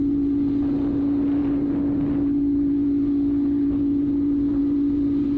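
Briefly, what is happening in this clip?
Motorcycle engine running at steady revs while the bike cruises, with wind rushing over the microphone.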